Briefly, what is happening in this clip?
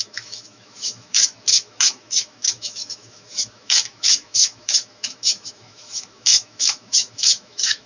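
An oracle card deck being shuffled by hand.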